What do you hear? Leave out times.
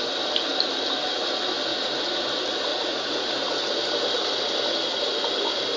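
Chicken karahi gravy boiling steadily in a metal pot, a faint, even bubbling.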